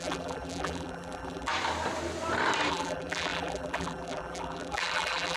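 Long metal ladle knocking and scraping against the side of a large aluminium cooking pot as a big batch of potato and radish-pod sabzi is stirred. It comes as a series of sharp knocks and scrapes, the densest run near the end, over a steady low hum.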